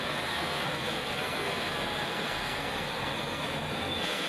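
Steady rushing rumble of jet engines and airflow, heard from inside an aircraft in flight. The deepest part of the rumble drops away about four seconds in.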